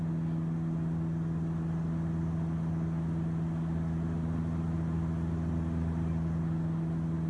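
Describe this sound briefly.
Saab 340's twin General Electric CT7 turboprops heard inside the cabin on the descent to land.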